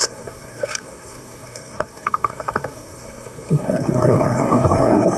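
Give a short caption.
Scuba diver's regulator breathing heard underwater.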